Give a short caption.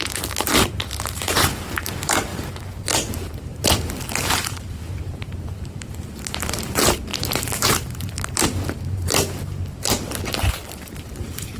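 Hands squishing, pressing and stretching a large mass of slime with small foam beads in it, giving irregular sticky pops, clicks and crackles in quick clusters.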